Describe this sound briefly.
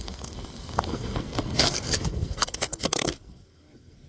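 Wind and road rumble on a bicycle-mounted phone while riding.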